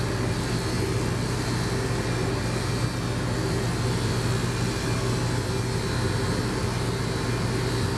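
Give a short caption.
Electric dog-grooming clippers with a guard comb running steadily with a constant buzzing hum as they trim a small dog's face.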